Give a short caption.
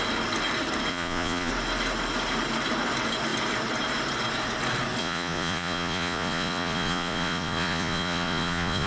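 Metal lathe running under power.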